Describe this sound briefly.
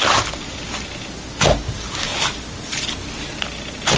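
Thick icy slime being pressed and squeezed by hand: a handful of short, soft, sticky squishes with quiet gaps between.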